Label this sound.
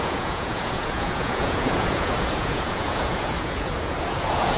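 ocean waves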